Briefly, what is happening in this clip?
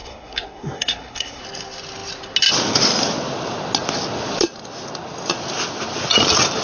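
Small blackened metal camping kettle being handled, its lid and wire handle giving a series of sharp clinks and knocks.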